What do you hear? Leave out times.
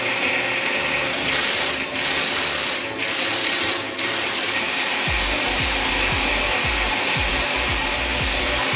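Hydraulic rock drill of a Resemin Raptor 55 long-hole drilling rig running, drilling long holes with a 64 mm bit: a loud, continuous clatter with rapid low pounding.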